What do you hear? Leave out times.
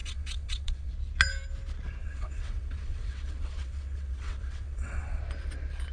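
Small brush and metal AR-15 parts being worked by hand while anti-seize is applied to the upper receiver's threads.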